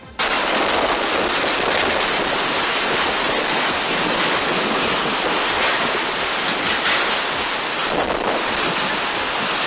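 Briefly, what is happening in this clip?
Typhoon wind and driving rain, with wind battering the microphone.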